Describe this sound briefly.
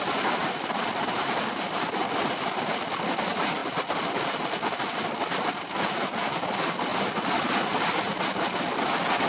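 Steady wind rushing over the microphone of a moving Honda PCX 125 scooter, with the scooter's running and road noise underneath.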